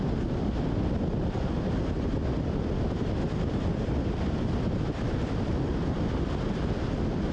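Steady wind rush on the microphone mixed with tyre and road noise from a car driving at highway speed, a constant low rumble with no change.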